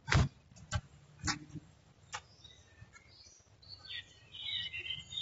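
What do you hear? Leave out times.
A small songbird singing faintly.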